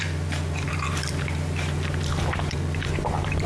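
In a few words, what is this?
plastic packet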